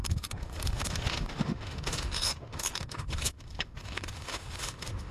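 Hard plastic Givi S250 tool box case being handled and worked with the fingers: a quick, irregular run of clicks, taps and scrapes.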